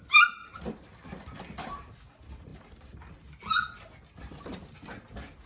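Young puppies playing: a couple of high-pitched yips just under half a second in and another about three and a half seconds in, with small scuffling clicks between them.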